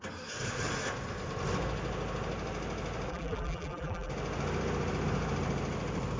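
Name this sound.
van engine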